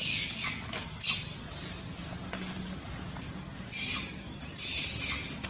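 Baby macaque crying in distress: a run of high-pitched squealing cries, each rising and then falling in pitch, in two bouts with a quiet gap of about two seconds between them.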